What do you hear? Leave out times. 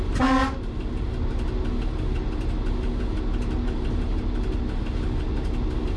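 Diesel engine of an MVTV-2 overhead-line railcar running steadily under way, heard from the cab, with two short horn blasts.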